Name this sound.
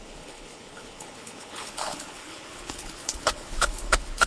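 mortar and pestle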